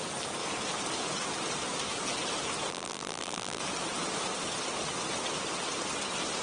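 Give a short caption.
Steady rain falling: an even hiss with scattered drop ticks, holding at one level.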